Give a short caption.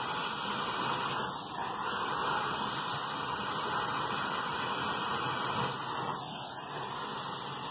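Brazing torch flame hissing steadily while heating a joint in copper refrigerant tubing.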